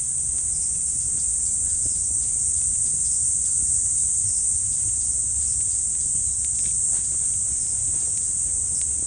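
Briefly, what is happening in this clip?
Steady high-pitched drone of a forest insect chorus, over a low rumble.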